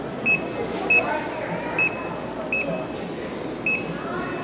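Handheld barcode scanner beeping as items are scanned one after another: six short, identical high beeps, roughly one a second, each marking a successful read.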